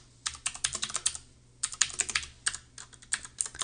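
Typing on a computer keyboard: a run of quick, irregularly spaced key clicks.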